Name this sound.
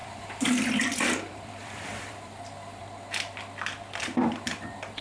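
sink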